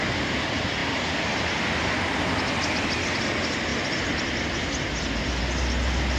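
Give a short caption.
Steady wash of outdoor noise like nearby traffic, with faint high chirps from a huge flock of birds wheeling overhead.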